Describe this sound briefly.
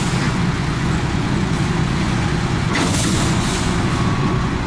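Front-loader garbage truck's diesel engine idling.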